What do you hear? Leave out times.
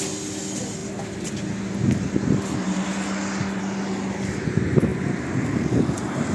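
Trolleybus standing at a stop with its doors open.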